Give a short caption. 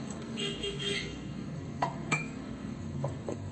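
Light clicks and taps of a plastic mixer-grinder jar lid being handled, over a low steady hum.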